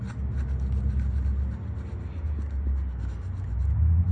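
Glue eraser rubbed lightly back and forth on a sneaker, scrubbing off dried glue residue, with a faint scratchy rubbing over a steady low hum.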